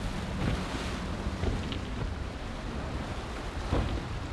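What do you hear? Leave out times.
Wind buffeting the microphone over the wash of rough surf at an ocean inlet, steady and loud throughout.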